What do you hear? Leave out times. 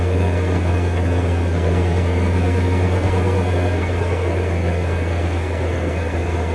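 Kawasaki Z900 inline-four engine running at low, steady revs.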